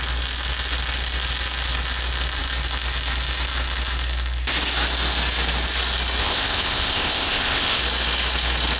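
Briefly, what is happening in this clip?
MIG welder arcing on steel square tubing: a steady crackling hiss in several runs, broken by short pauses.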